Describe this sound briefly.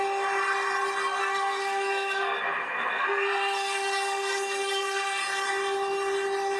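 Train horn blowing in long, steady blasts.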